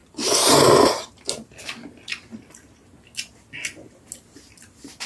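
A person slurping a mouthful of instant cup noodles about half a second in, then chewing them with scattered small wet mouth clicks.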